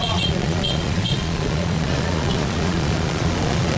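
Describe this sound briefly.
Steady low rumble of roadside traffic.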